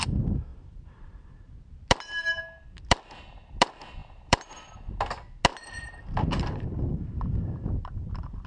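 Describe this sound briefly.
About five pistol shots fired in quick succession, with steel targets clanging and ringing after the hits.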